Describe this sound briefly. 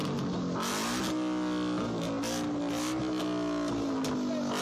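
Ford Mustang GT's 5.0 V8 being revved hard through its loud exhaust: the revs climb, hang high with several quick dips and blips.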